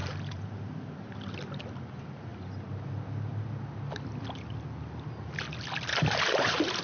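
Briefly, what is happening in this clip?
Hooked smallmouth bass thrashing and splashing at the water's surface beside a kayak, in three bouts of splashing.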